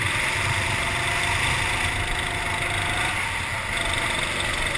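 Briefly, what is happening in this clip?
Go-kart engine running on track, its pitch rising and falling as the kart accelerates and slows through corners.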